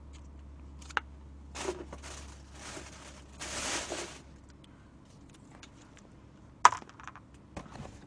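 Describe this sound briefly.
Rustling and crinkling of plastic packaging and light knocks of takeaway containers being handled on a table.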